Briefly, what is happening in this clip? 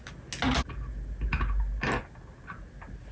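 Wooden pencils and a cardboard pencil box being handled on a wooden tabletop: a few short rustles and knocks.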